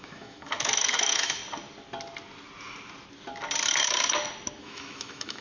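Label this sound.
ratchet wrench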